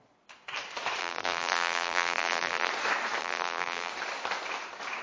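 Audience applauding, starting sharply under half a second in and dying away near the end.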